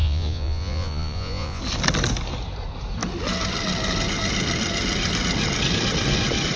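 Electric motor and gear drivetrain of an RC scale 6x6 crawler whining as it climbs loose dirt, the pitch wavering with the throttle and rising about halfway through. A few sharp clicks of stones or parts knocking come shortly before that rise.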